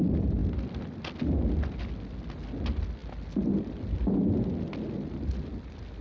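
Distant artillery: low rumbling booms every second or two, each fading over about a second, with scattered faint clicks.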